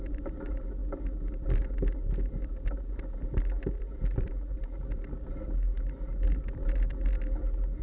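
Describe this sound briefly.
Bicycle riding along a bumpy dirt trail, heard from a camera mounted on the bike: a steady rumble of tyres and wind with frequent knocks and rattles from the bumps.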